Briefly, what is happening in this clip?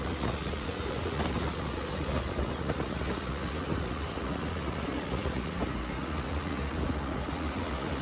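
Steady low rumble of vehicles driving on the road, engine and tyre noise, with wind buffeting the microphone.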